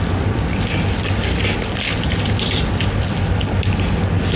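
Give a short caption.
Biting, chewing and tearing apart a braised pig's trotter.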